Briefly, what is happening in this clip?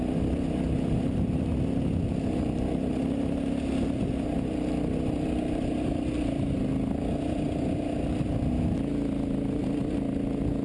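KTM 1190 Adventure R's V-twin engine pulling steadily uphill on loose gravel, its pitch wavering as the throttle is worked to keep the rear wheel from spinning.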